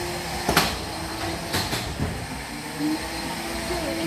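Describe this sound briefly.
Beetleweight combat robot's electric motors whining, their pitch rising and falling as the robot drives.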